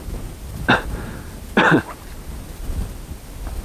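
A person coughing twice, short bursts about a second apart, over a low wind rumble on the microphone.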